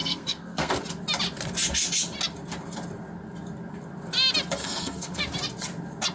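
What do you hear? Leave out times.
Caged finches: short high chirps scattered throughout.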